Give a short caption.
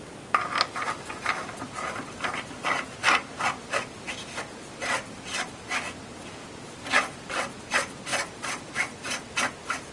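Steel muzzle brake being screwed by hand onto an AR-15 barrel's threads, metal scraping against metal in quick, short rasping strokes, a test that it threads on freely without burrs or cross-threading.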